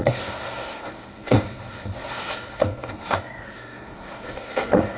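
Hands working a soft, oiled yeast dough in a plastic bowl: soft rubbing and squishing, with a few sharp knocks scattered through, the loudest about one and a half seconds in and near the end.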